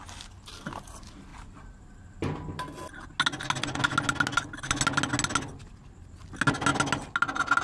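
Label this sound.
slag chipping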